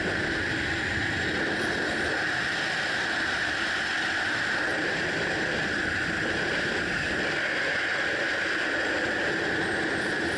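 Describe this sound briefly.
Steady, loud rush of freefall wind blasting over a body-mounted camera's microphone.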